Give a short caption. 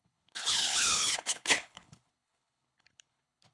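Cordless drill-driver driving screws into a wooden board.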